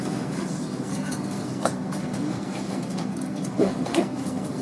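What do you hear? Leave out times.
Hitachi Class 800 train heard from inside the passenger saloon while running at speed.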